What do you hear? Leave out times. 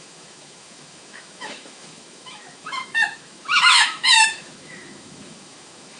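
A squeaky toy being bitten by a Rhodesian Ridgeback.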